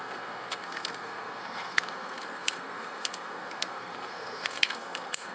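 Hard plastic parts of a Robots in Disguise Optimus Prime fire-truck toy clicking and tapping under the fingers as its ladder and missile launcher are handled. The clicks are irregular, a few a second, and come faster near the end, over a steady background hiss.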